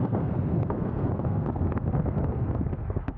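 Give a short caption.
Wind buffeting the microphone over the steady rumble of a vehicle driving along a road, with constant crackling gusts.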